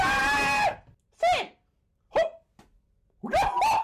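A man's high-pitched comic squeals and yelps, dog-like in sound. One long held squeal lasts nearly a second, followed by short separate yelps and a quick run of them near the end.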